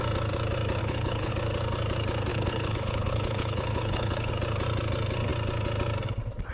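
Dirt bike engine idling steadily with an even pulsing beat, then cutting out about six seconds in.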